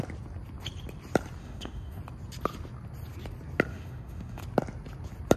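Pickleball rally: sharp, hollow pocks of paddles hitting the plastic ball and the ball bouncing on the hard court. There are about eight of them, spaced unevenly from half a second to a second apart.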